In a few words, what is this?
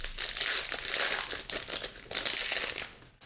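foil wrapper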